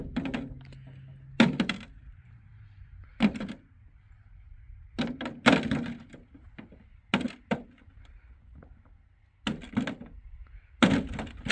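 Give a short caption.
A series of sharp knocks and cracks at irregular intervals, some in quick pairs, like hard objects being struck or wood being broken.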